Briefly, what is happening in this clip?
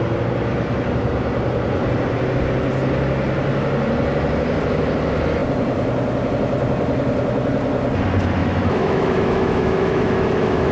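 Coach engine drone and road noise while the coach drives along.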